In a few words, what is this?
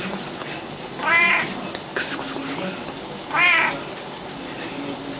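cat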